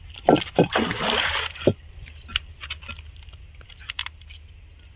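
A fish thrashing at the water's surface: a couple of sharp slaps, a short splash and one more slap, all between about half a second and two seconds in.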